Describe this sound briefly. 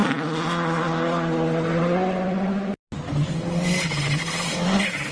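Rally cars at full effort on a gravel stage, heard in three clips joined by abrupt cuts. Each engine's pitch climbs hard and drops back again and again through gear changes and lifts, with some tyre noise on the loose surface.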